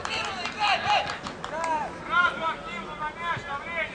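Several voices shouting and calling out at a youth football match, with short unintelligible calls rising and falling in pitch. A few sharp knocks come among them.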